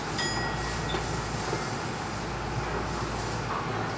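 Steady hum and rumble inside the cab of an Astram Line rubber-tyred guideway train, with a brief high tone about half a second in.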